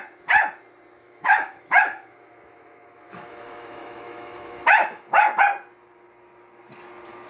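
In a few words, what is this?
dog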